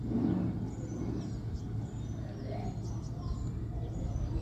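Small birds chirping in the background: many short, high, falling calls scattered throughout, over a steady low hum.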